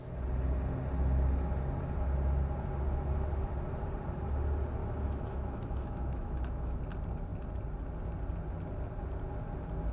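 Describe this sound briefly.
Car engine and road rumble heard from inside the vehicle while driving, a steady low drone whose engine note shifts now and then.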